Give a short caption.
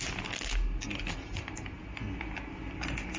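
Keys on a Dell G7 15 laptop's backlit keyboard being pressed, irregular clicks in two short bunches.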